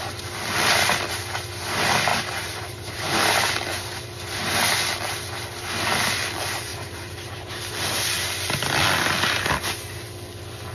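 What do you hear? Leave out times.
Foam-soaked sponges squeezed by hand in a basin of soapy suds.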